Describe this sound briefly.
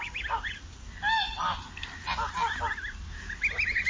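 Grey geese calling: a string of short, quick honks.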